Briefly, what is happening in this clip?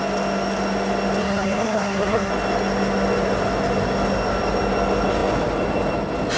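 Freight train with two diesel locomotives, an EMD SD70M-2 and a GE C40-8M, passing slowly at close range, with a steady rumble of wheels on rail and a continuous high wheel squeal.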